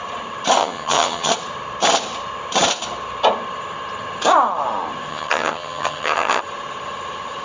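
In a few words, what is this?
impact wrench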